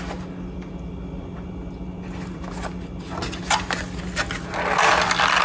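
A paper-plate BB target being handled by hand: a few light clicks, then a loud crinkling rustle of paper and cardboard about four and a half seconds in.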